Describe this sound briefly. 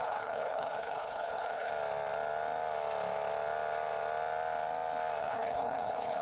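Backpack brush cutter's small engine running steadily, its pitch wavering a little.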